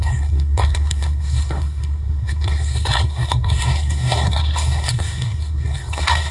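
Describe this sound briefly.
Paper journal pages rustling as they are handled and turned, with a few soft taps and scrapes, over a steady low hum.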